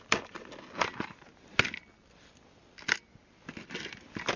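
About five sharp crunching clicks at irregular intervals, the loudest a little under two seconds in and about three seconds in.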